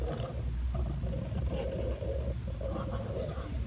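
Drawing on paper: a run of short scratching strokes, one after another.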